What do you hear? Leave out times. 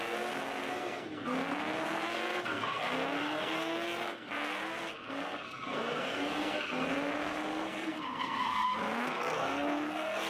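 Cars drifting in a pit: engines revving up and down over and over while the tires squeal through the slides.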